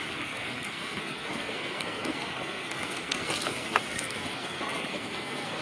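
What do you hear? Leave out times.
A herd of saiga antelopes splashing as they swim across a river and scramble up the bank: a continuous rushing of churned water.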